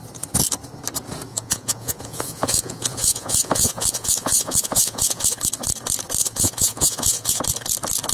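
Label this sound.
ratchet wrench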